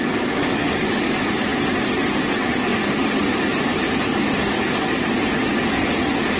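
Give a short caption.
Horizontal band sawmill running and sawing lengthwise through a teak log: a steady mechanical noise with a faint high whine.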